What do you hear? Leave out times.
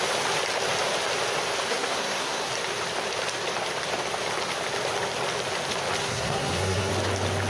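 Large hailstones falling and hitting a paved street and lawns, a dense, steady hiss of countless small impacts.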